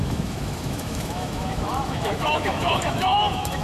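Short raised shouts from about one and a half seconds in until near the end, loudest about three seconds in, over a steady low rush of outdoor background noise.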